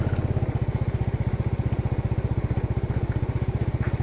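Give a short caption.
Motor scooter being ridden along a dirt and gravel road: the engine runs steadily under a heavy low rumble of wind on the microphone.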